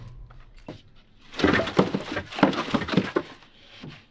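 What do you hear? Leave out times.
Irregular thunks and knocks, with stretches of scraping and rattling, from hand work on a school bus: a metal side panel handled and boards and debris pulled from under the bus.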